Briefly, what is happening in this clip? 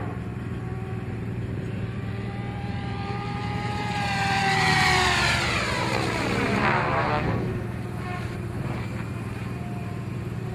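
Radio-controlled helicopter flying overhead: its motor and rotor whine rises and falls in pitch several times as it passes back and forth and maneuvers, over a steady low hum.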